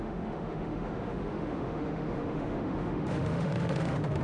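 Atlas V rocket carrying the Starliner spacecraft in ascent: a steady low rumble of rocket engine noise. About three seconds in it grows louder and takes on a dense crackle.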